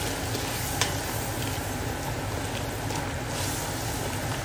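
Potato, carrot and stock stew simmering in an enamelled cast-iron casserole with a steady low hiss, while a spoon stirs and scrapes the stuck-on bits off the pot's base to deglaze it. There are a couple of light spoon knocks about a second in.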